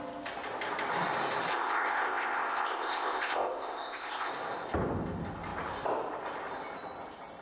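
Live metal percussion: a dense, sustained rumbling wash of metallic sound with a few sharp strikes, the loudest about four and a half seconds in.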